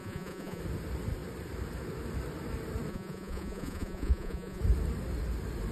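Steady buzzing of a newly installed package of Italian honey bees swarming over the package box and hive.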